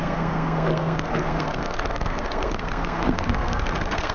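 A cammed Dodge Charger's 392 Hemi V8 running at highway speed, heard from inside the cabin with road and wind noise: a steady engine drone with a rapid crackling through most of it.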